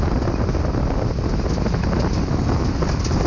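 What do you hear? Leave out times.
Datsun 280ZX race car's straight-six engine running steadily on track, heard from inside the car through a helmet-mounted microphone, with wind buffeting the mic.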